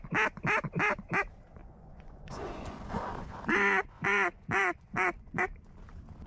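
Duck call blown in mallard quacks: a descending run of about seven quacks that trail off, then after a short pause a second run of five. This is a hen-mallard-style calling sequence used to draw ducks in.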